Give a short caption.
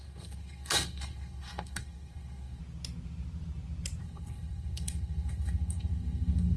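Computer keyboard typing and clicking in scattered strokes.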